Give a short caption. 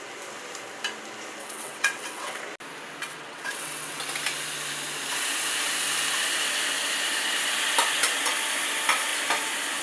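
Sliced onions and spices sizzling as they fry in oil in a pot, while a metal spatula stirs them, scraping and tapping against the pot in scattered sharp clicks.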